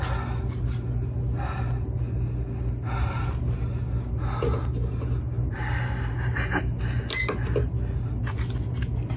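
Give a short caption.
Chewing beef jerky with breathing and mouth noises, and scattered rustles of a handheld plastic bag, over a steady low hum.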